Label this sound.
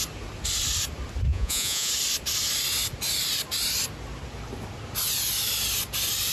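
aerosol spray can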